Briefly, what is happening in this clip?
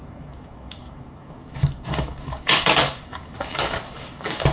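A sealed box of hockey trading cards being unwrapped and its foil packs torn open and the cards handled.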